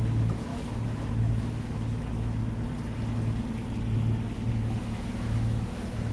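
A sailing yacht's inboard diesel engine running steadily under way, a low drone that swells and fades slightly, over a hiss of wind and water.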